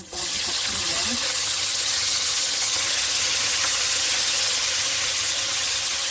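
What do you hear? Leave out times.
Spinach leaves tipped into hot oil in a frying pan.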